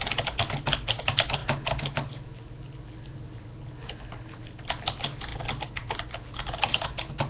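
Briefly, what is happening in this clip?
Typing on a computer keyboard in several bursts of rapid keystrokes with short pauses between them, over a steady low hum.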